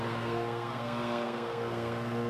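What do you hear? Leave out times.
Toro TimeCutter MyRide zero-turn mower engine running at a steady speed while its deck cuts through thick, tall field grass, holding its RPM without bogging down under the load.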